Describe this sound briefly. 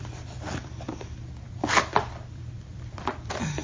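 Long cardboard diamond-painting kit box being handled and opened by hand: scattered light rustles, scrapes and taps of cardboard and packaging.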